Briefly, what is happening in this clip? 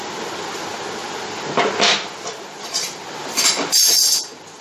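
Handling noise from the drawing paper and compass over a steady hiss.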